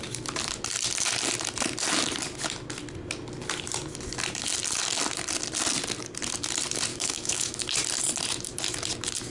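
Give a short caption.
Foil trading-card pack wrappers (Panini Select basketball hobby packs) being torn open and crinkled by hand, in uneven bursts of crinkling and tearing.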